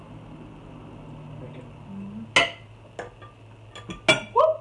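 Forks and a knife clinking against plates and dishes. There are a handful of sharp clinks, with a loud one about halfway through and a quick cluster near the end, the last one ringing briefly.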